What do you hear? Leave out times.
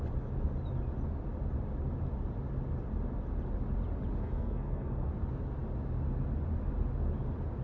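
Car driving: a steady low rumble of engine and road noise, with a few brief clicks or knocks.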